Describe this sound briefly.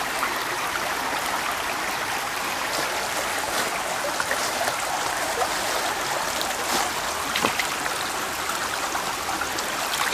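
Shallow rocky creek running, a steady trickling rush of water over stones, with a few faint clicks.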